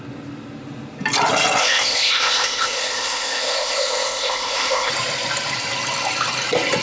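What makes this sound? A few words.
toilet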